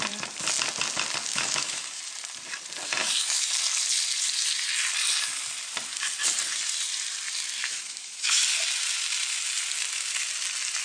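An egg frying in bacon grease in a nonstick skillet: a steady loud sizzle, with a spatula scraping and pushing it through the first few seconds. The sizzle jumps louder about two-thirds of the way through as the egg is flipped.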